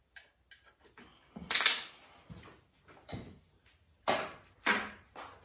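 Clicks and knocks of a chainsaw being lifted off a crane scale's steel hook: the metal hook clinking and the saw's handle knocking, loudest about one and a half seconds in, with a few more knocks after.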